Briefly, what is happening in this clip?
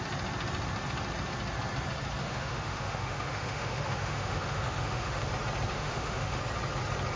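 1984 Jeep Grand Wagoneer's AMC 360 V8 idling steadily, with the tapping noise that the owner is chasing.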